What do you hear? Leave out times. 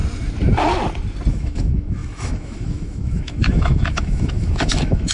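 Wind buffeting the microphone, with a string of clicks and clacks as a battery is clipped onto a Nemo cordless underwater hull cleaner and a brush head is snapped onto its hex chuck.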